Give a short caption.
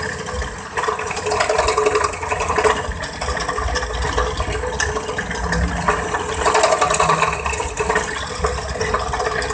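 Bench drill press running with a steady motor hum while the bit drills through the thin aluminium main frame of an overhead fishing reel, with louder bursts of cutting noise now and then as it is fed into the metal.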